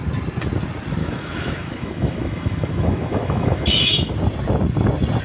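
Steady rumble of a moving motor vehicle and street traffic, with a short vehicle horn beep about three and a half seconds in.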